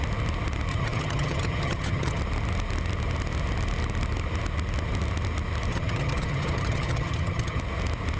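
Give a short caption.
Jodel 120A light aircraft's piston engine and propeller running steadily in flight, heard loud from inside the cockpit.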